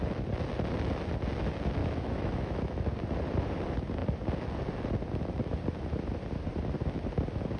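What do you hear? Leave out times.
Steady wind noise buffeting the phone's microphone, a continuous loud low rumble with no calls or other distinct sounds standing out.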